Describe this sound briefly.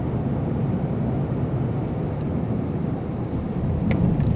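Car driving at road speed, heard from inside the cabin: a steady low drone of road and engine noise.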